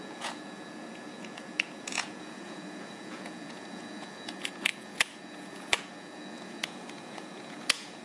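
About nine short, sharp clicks and light taps at irregular intervals, like small hard objects being handled and set down, over a steady hum of room machinery such as a fan or ventilation.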